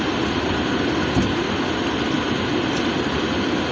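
Steady low cabin noise inside a car, with one soft thump about one and a half seconds in.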